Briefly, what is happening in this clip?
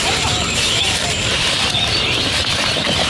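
Rural outdoor ambience: a dense chorus of birds chirping throughout, with a steady high-pitched whine.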